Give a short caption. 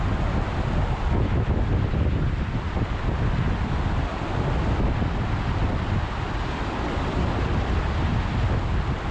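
Loud, steady rushing of a fast mountain river at a crossing point, with wind buffeting the microphone.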